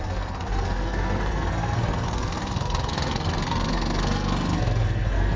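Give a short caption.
Steady engine and road rumble inside a moving car's cabin in traffic.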